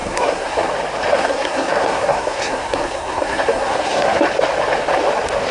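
Mud and water sloshing as elephant calves wallow in a muddy waterhole: a steady wet wash with scattered small splashes and clicks, and a couple of louder splashes about four seconds in.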